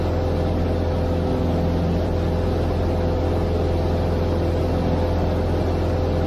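Steady drone of a small single-engine Grumman light plane's piston engine heard in the cabin: an unchanging low hum with a faint steady whine over it.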